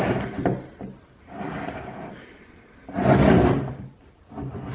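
Chrome steel ratchets being slid and set down on a wooden board: four short scraping rubs about a second apart, the loudest a little past the middle, with a light knock near the start.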